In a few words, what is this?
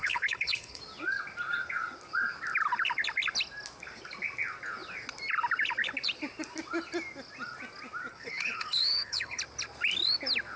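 bird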